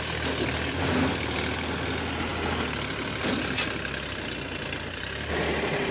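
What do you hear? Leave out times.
Sonalika DI 745 III tractor's diesel engine running steadily.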